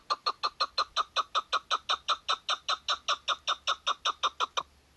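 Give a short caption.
Chukar partridge calling.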